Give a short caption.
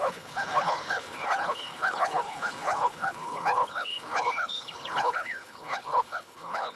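Yellow-headed blackbirds calling.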